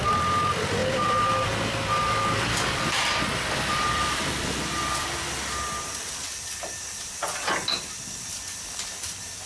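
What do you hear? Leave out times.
Backhoe loader's diesel engine running steadily, its reversing alarm beeping.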